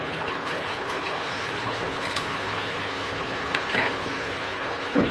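Kitchen knife scraping and cutting mackerel over a steel sink, heard as a few short scrapes and knocks over a steady background hum. A louder dull thump comes near the end.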